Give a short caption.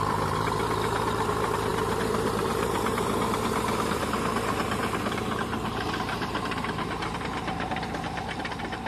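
Tracked tractor's diesel engine running steadily under load while its rotavator works a flooded paddy.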